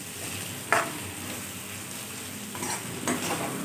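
Pointed gourd pieces sizzling in masala in a kadhai as a steel spoon stirs and tosses them, with a sharp knock of the spoon against the pan about a second in and lighter scrapes later.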